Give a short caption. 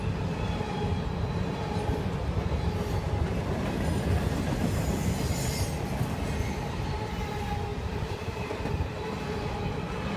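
A freight train's cars rolling past a grade crossing: a steady rumble of steel wheels on rail, with sharp clicks and steady ringing tones over it.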